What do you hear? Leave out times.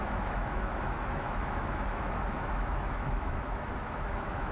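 Steady tyre and engine noise of a car driving on a multi-lane road.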